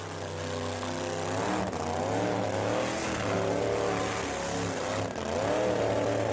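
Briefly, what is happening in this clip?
Supercharged V8 in a classic Mini revving hard during a long burnout, its pitch repeatedly swinging up and down, over a steady hiss of spinning tyres.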